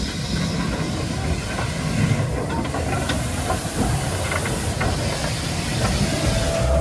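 Small saddle-tank steam locomotive moving slowly past at close range, with steam hissing and a few clicks of its wheels on the rails. The hiss grows louder about halfway through.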